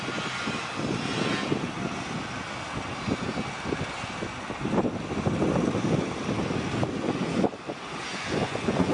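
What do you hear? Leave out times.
An engine running steadily, with a rough, uneven rumble.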